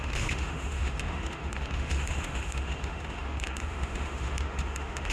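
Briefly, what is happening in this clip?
Riding noise picked up by a bicycle-mounted camera: a steady low wind rumble on the microphone with many small clicks and rattles as the bike rolls over the street surface.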